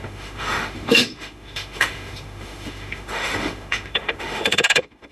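Metal clinking and rattling as a folded steel strip is set on a metal dolly, with one sharp clink about a second in. Near the end a planishing hammer starts up: a rapid, even run of metal-on-metal strokes at about a dozen a second, stopping briefly and starting again. The steel lip is being planished metal to metal, which over-stretches it and bows it.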